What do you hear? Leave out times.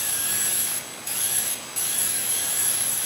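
Salvaged CD-drive spindle BLDC motor whining as it spins up, in several short runs broken by brief cut-outs.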